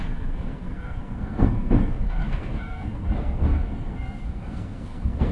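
Running sound inside the cabin of a JR East E127-0 series electric multiple unit: a steady low rumble of wheels on rail, with wheels clacking over rail joints in pairs that recur about every two seconds.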